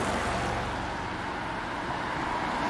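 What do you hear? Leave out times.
City street traffic: a steady hum of road noise as cars pass.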